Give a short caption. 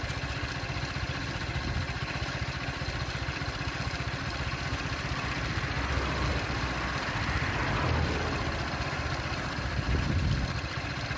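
A vehicle engine idling steadily with a low rumble.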